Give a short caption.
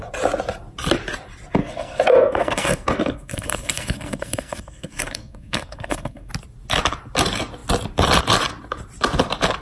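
Packaging being handled and opened: a cardboard gift box, paper wrappings and a cloth dust bag rustling, crinkling and tearing in irregular spells.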